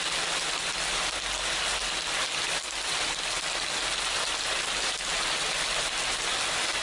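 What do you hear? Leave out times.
Steady rain with a dense patter of drops.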